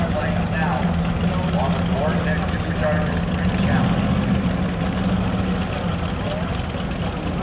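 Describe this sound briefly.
Drag race car's engine idling steadily and loudly, holding a constant low pitch.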